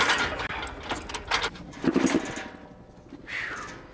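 Kickstarting a high-compression motorcycle engine: several sharp kicks, each turning the engine over with a cough, but it almost catches and does not start.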